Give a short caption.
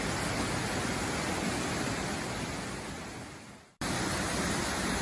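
Waterfall plunging into a rock pool, a steady rush of water.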